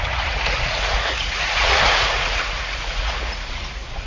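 Small wind-driven waves lapping and splashing against shore ice and rocks at a lake's edge, swelling briefly about two seconds in.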